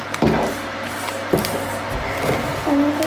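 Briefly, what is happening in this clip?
White powder poured from a plastic bag into a plastic tub: faint rustling of the bag and the pour.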